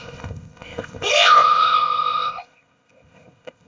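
A child's high-pitched scream, held steady for about a second and a half, rising at its start and dropping at its end before cutting off. A low rumble comes before it.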